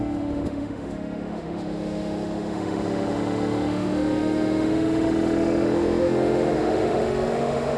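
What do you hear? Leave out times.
Benelli Leoncino Trail 800's parallel-twin engine and exhaust under way at road speed.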